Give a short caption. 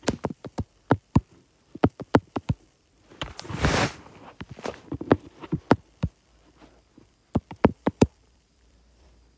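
Typing on a tablet's touchscreen keyboard: short, sharp taps in quick irregular runs with pauses between words.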